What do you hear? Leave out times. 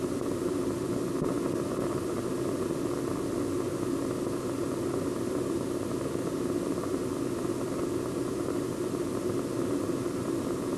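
Steady hiss and low hum from an old film print's soundtrack.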